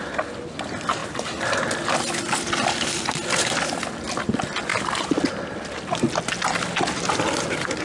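Two dogs, one a German Shepherd, moving through wet, deep mud: a steady scatter of short wet steps and taps as their paws sink in and pull out.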